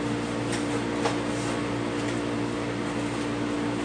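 Steady electrical hum of a Lincoln TIG welder switched on and idling, not welding. It holds a fixed pitch with several overtones. There is a short click at the very start and a faint tick about a second in.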